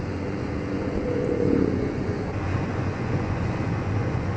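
A Yamaha Vixion R 155 VVA's single-cylinder engine running under way, heard from the riding motorcycle. The engine note swells briefly between one and two seconds in, then holds steady.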